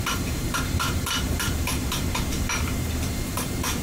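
Light, uneven hammer taps on a stainless steel piece held over the horn of an anvil, about four a second. The blows are opening up the base of the two arms into a rounder curve during hand forging.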